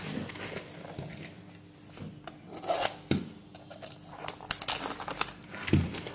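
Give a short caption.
Clear plastic wrapping crinkling and rustling in irregular bursts as it is handled and pulled off a handheld multimeter, with a few sharp clicks and knocks of hard plastic.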